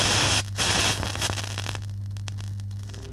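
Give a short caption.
Static-like hiss over a steady low hum, with a few faint clicks.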